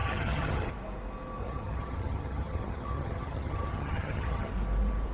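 Union Pacific diesel switcher locomotive rumbling as it moves a cut of covered hopper cars along the track, with a faint high tone coming and going.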